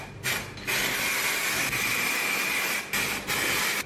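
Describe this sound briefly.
Aerosol spray paint can spraying the grinder's metal parts.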